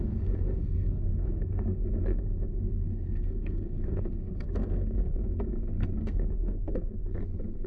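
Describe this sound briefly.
Loud, steady wind rumble and tyre noise picked up by a handlebar-mounted action camera on a moving road bike.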